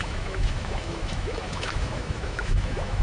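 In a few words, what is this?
water splash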